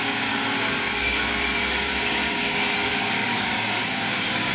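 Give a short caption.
Large stone-cutting circular saw running and grinding through a block of stone, a steady harsh grinding hiss over the motor's hum.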